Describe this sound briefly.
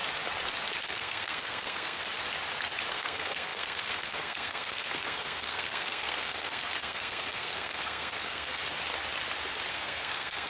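Steady rain falling: a constant even hiss with many small sharp drop hits scattered through it.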